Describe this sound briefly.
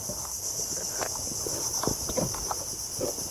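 A steady, high-pitched chorus of insects droning without a break. Scattered short clicks and knocks come over it.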